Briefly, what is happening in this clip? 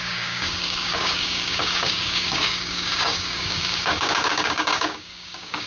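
Chicken pieces sizzling as they fry in butter in a non-stick frying pan, stirred and turned with tongs that clack against the pan.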